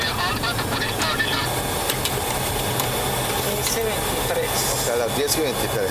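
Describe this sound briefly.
Boeing 737 jet engines at low power, heard from inside the cockpit while the airliner rolls and taxis: a steady low hum.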